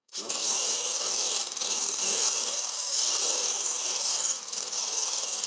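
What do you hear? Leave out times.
Electric stick blender with its whisk attachment whipping egg whites in a plastic beaker, the motor whirring steadily.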